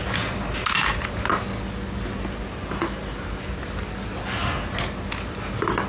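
Handling noise of plastic spinning fishing reels: a few sharp clicks and knocks as one reel is set down and the next is picked up. The loudest cluster comes about half a second in, with more clicks near the end.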